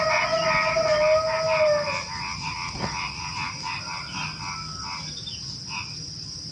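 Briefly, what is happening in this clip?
A chorus of frogs croaking over a steady, high drone of crickets.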